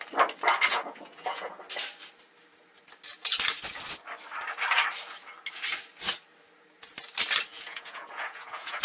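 Large, thin plastic optical film sheets from an LED TV backlight being lifted and peeled off one after another, rustling and crackling in irregular bursts.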